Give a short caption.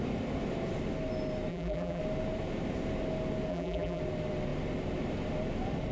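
City bus running, heard from inside the passenger cabin: a steady rumble of drive and road noise with a whine that keeps wavering up and down in pitch.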